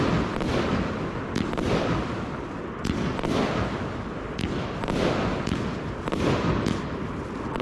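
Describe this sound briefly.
Pyroworx Crucible 25-shot 30 mm firework barrage cake firing.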